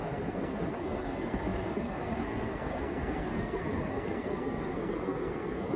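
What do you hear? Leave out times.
Gulf of Mexico surf breaking and washing up a flat sandy beach.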